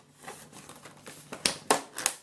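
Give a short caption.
Clear plastic blister packaging and its card backing being handled and pried open by hand: irregular crinkling with sharp crackles and snaps.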